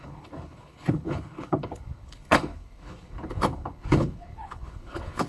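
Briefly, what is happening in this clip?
Toyota Prius carpeted side trim panel being worked loose from its plastic clips by hand: irregular clicks, knocks and scraping of plastic trim.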